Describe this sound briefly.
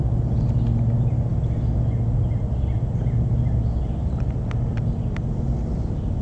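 A steady low engine drone that swells and eases a little.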